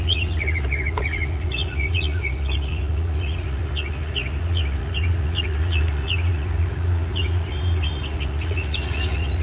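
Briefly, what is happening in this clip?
Small birds chirping in quick repeated notes, with a few sharp clicks from plastic hose fittings being handled and a steady low hum underneath.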